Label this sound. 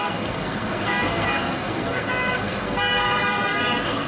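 vehicle horn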